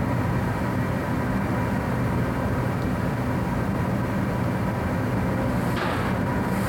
Bolton Hill, Baltimore, MD, USA - Traffic Echo
Late-night traffic heard from a glass-walled hallway.
14 November 2016